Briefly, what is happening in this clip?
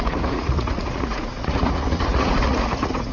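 Trek Slash 9.9 enduro mountain bike running fast down a rough trail: tyres rolling over dirt and rock, with the bike's rattles and knocks and wind buffeting the microphone.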